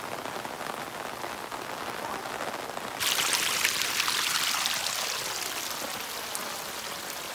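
Heavy rain falling steadily on wet ground. About three seconds in, a louder, sharper hiss of splashing water comes in suddenly and eases off again over the next couple of seconds.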